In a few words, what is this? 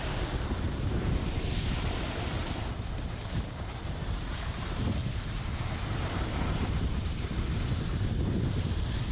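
skiing wind noise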